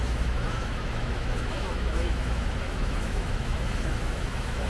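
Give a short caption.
Deep, steady rumble aboard the Maid of the Mist tour boat close to Niagara's Horseshoe Falls: the boat's engine, wind and the roar of the falling water blended together, with faint passenger voices.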